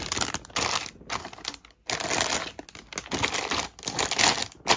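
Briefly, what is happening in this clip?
Rustling and crinkling of plastic bags and a paper instruction sheet from a plastic model kit being unpacked, full of small clicks.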